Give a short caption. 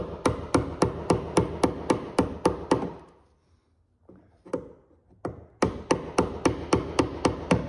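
A hand rasp filing the wooden outer stem of a small boat hull, shaping it down to the keel's profile. A few slow strokes come first.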